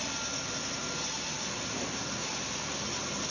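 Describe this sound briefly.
Electric single facer corrugating line running: a loud, unchanging machine drone with a strong high hiss and a thin steady tone running through it.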